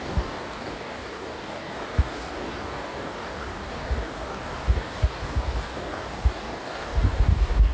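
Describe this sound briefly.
Shallow river running fast over a pebble bed, a steady rushing of water, with a few low thumps on the microphone.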